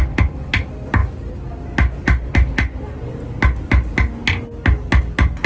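Hammer striking gold wire on a small steel anvil block: sharp metallic taps, about three to four a second, in runs of several blows with short pauses between.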